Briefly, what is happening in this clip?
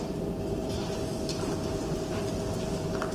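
Room tone: a steady low hum with a faint held tone running through it, and a few faint scattered clicks.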